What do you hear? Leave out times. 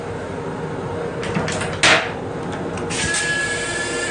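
Toilet in the restroom of a Metro-North M7 railcar flushing in stages over the steady running noise of the train.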